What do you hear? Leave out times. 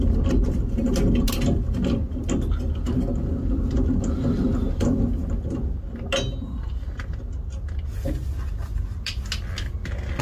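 Irregular light clicks, knocks and rubbing of hand tools and parts being handled at a car's steering column.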